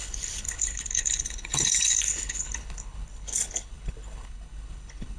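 A drinking glass being handled, with a sharp clink about one and a half seconds in, followed by faint sips and swallows as a drink is taken from it.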